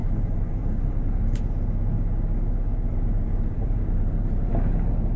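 Work van's engine running at low revs, heard from inside the cab while the van backs up slowly: a steady low hum. A single short click about a second in.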